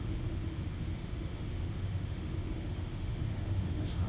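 Steady low hum of room noise with a faint constant tone, with no distinct events.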